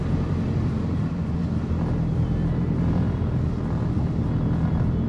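Steady engine drone and road noise heard from inside the cab of a Mercedes Sprinter van on the move.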